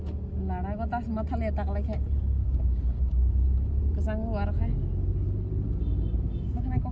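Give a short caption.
A steady low rumble runs throughout, with voices speaking in short stretches over it.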